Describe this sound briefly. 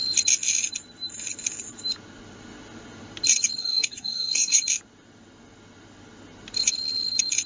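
A handheld sonic vibrating device pressed against a clamped metal block.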